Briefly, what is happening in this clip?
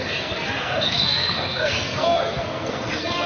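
Basketball game sounds in a large gym: a basketball bouncing on the hardwood floor and indistinct voices of players and spectators, with a few short high squeaks of sneakers on the court.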